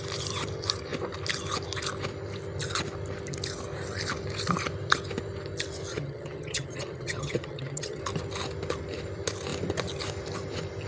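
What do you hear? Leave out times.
Soft freezer frost being bitten and chewed: a run of small, irregular crunches over a steady low hum.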